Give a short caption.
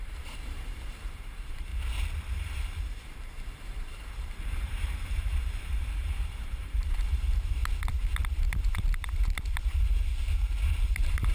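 Wind buffeting a GoPro's microphone during a fast snowboard descent, as a rumble that swells and fades. A board's edges scrape and chatter on the snow.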